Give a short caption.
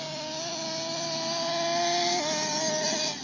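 RC monster truck's motor running as it does laps on dirt and gravel.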